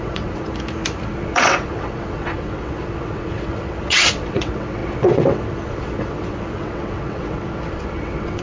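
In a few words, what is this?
impact driver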